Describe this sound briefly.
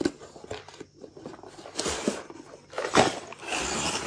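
Cardboard box of a construction-toy kit being opened: after a near-silent start, the lid scrapes and slides off, with bursts of cardboard rubbing and crinkling.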